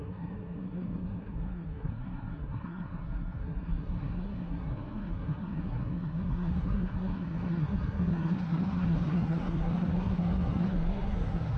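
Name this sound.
train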